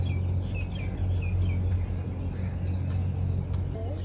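Small birds chirping, a quick run of short falling notes in the first couple of seconds, over a steady low hum.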